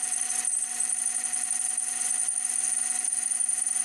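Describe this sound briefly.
Metal lathe running steadily, its gearing giving a constant hum and whine.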